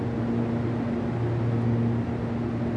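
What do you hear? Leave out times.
Electric commuter train standing at the platform, its onboard equipment giving off a steady hum with a pitched drone that wavers slightly in strength.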